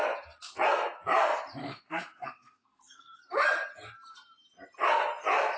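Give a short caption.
Golden retriever and Labrador barking in rapid runs at a cat up on the roof.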